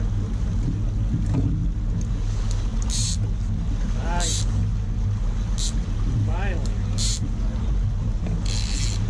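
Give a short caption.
Boat engine running steadily at low speed, a constant low hum.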